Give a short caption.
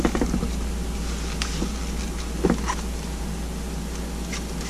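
Light metallic clicks and small knocks as a gloved hand spins the 46 mm rear axle nut onto the axle threads of a 2015 Ducati Hyperstrada's single-sided swingarm.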